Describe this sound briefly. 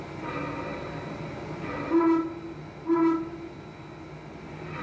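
Large-scale model steam locomotive's onboard sound system: two long steam whistle blasts on one steady pitch, a stretch of steam hiss.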